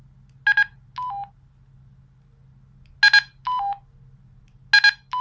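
Baofeng UV-5R handheld radio sending its programmed ANI / PTT-ID code as a quick burst of DTMF tones when the transmit button is keyed, each burst followed by a short two-note falling beep. This happens three times, about a second in, a little past three seconds, and near the end.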